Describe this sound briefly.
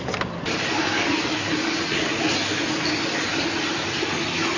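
Water pouring from a wooden spout into a full soaking tub, splashing steadily on the surface.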